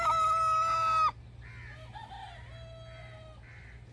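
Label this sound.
chicken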